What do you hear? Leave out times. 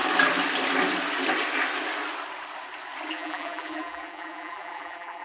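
Roca toilet flushing: a sudden rush of water swirling down the bowl, fading gradually to a quieter steady hiss.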